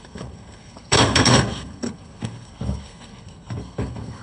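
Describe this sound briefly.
Cordless drill boring into a wooden board with a nail-strike wood-boring bit.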